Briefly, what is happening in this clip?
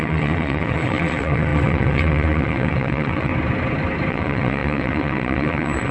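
City bus engine heard from inside the cabin.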